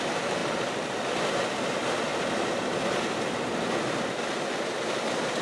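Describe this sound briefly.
Steady wind blowing across the microphone, an even rushing noise with no breaks.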